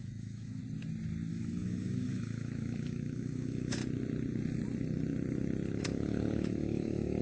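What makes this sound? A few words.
engine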